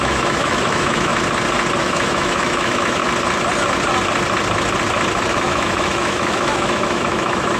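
Heavy truck's diesel engine idling steadily, with people's voices around it.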